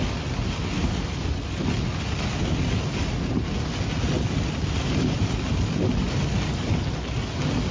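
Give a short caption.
Heavy storm rain and gusting wind, a steady rushing hiss with wind buffeting the microphone throughout.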